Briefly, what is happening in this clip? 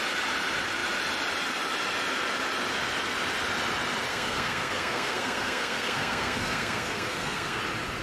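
Electric train passing on the line.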